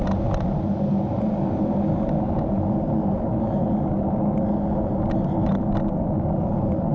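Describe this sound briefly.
Wind and tyre noise from a bicycle ride on a paved road, heard on the bike-mounted camera's microphone.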